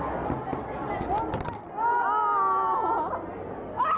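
A handheld compact camera is knocked about and dropped onto a plate of food. A few sharp knocks and handling clatter come on the microphone in the first second and a half, the last the loudest. Then a girl lets out a long high cry over the canteen chatter.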